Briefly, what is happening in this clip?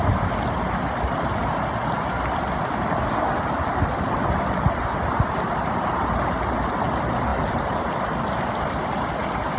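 Steady rushing of flowing river water, with a low rumble underneath and a few brief bumps.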